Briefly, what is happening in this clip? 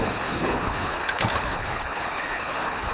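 Wind buffeting the microphone over the wash of choppy river water, with gusty low rumbles.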